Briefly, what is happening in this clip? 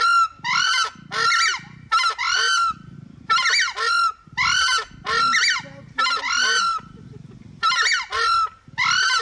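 Southern screamers (crested screamers, Chauna torquata) giving their territory call: loud, high-pitched screaming notes repeated in quick succession, in three bouts with short breaks.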